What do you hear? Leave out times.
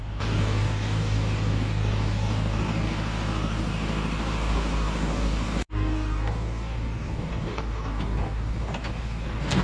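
JCB backhoe loader's diesel engine running steadily as the backhoe digs, with a few clunks scattered through.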